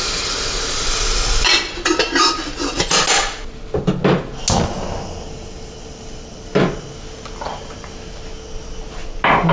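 A stainless steel stovetop kettle and dishes being handled: a soft hiss at first, then a run of metal and china clinks and clatters from about one to four seconds in, and single knocks about six and nine seconds in.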